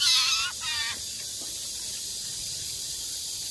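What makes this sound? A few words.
jay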